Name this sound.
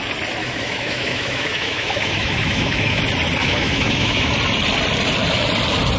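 running water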